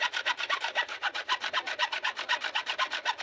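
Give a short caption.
Hacksaw cutting through a bamboo pole in rapid back-and-forth rasping strokes.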